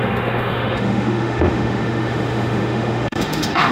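Kitchen room noise with a steady low hum and a single knock about one and a half seconds in. Near the end, a peeled potato piece hits a metal baking tray with a short clack that rings briefly.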